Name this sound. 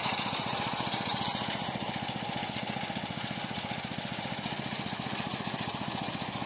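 rice thresher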